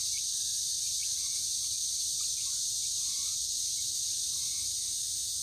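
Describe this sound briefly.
A steady, high-pitched chorus of cicadas, running without a break, with many short chirps scattered through it.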